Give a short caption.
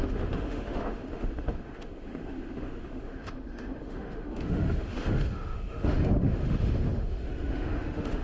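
Mountain bike ridden fast over a dirt singletrack: tyres running over dirt and leaves, and the bike knocking and rattling over bumps.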